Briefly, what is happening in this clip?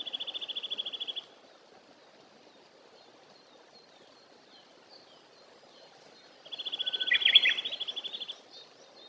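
Eurasian nuthatch singing.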